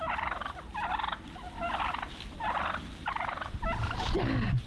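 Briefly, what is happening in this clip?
A flock of wild turkeys calling.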